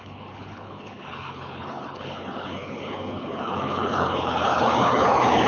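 A vehicle driving past on a wet road. The hiss of its tyres on the wet surface grows steadily louder and peaks near the end as it goes by.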